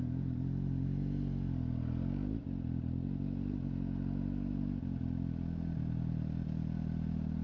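2015 Suzuki GSX-S750's inline-four engine running at low revs as the motorcycle rolls away at walking pace. The pitch shifts briefly about two and a half seconds in, then the engine settles to a steady low run near the end.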